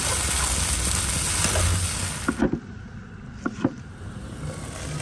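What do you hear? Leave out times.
Tomatoes sizzling in a frying pan on a camp stove, with a few sharp clacks of a spatula against the pan.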